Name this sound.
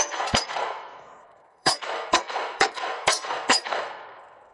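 pistol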